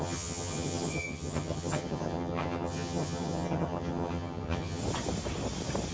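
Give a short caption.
Wheels of a High Speed Train set's Mark 3 coaches running over the track, with many sharp clicks over rail joints and pointwork and bouts of wheel squeal, heard from an open window of the moving train.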